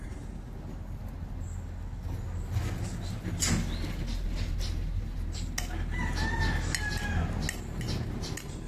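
A rooster crowing once, a long call from about five and a half to seven and a half seconds in, over a steady low rumble. Scattered light clicks and scrapes of a spatula on a dish.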